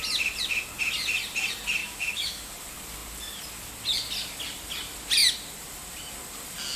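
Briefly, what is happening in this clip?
White-throated kingfisher calling.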